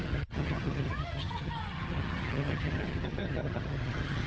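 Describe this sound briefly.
Wind buffeting the microphone.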